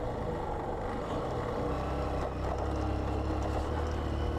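Motorcycle engine running steadily while riding, with a continuous low drone.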